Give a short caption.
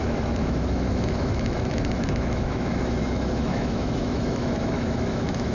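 Steady engine and road rumble heard from inside a moving vehicle in dense city traffic, with buses and cars passing close alongside.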